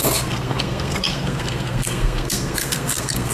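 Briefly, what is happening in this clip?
Close-miked eating: chewing and wet mouth sounds of a person eating rajma (kidney bean curry) with rice and roti by hand.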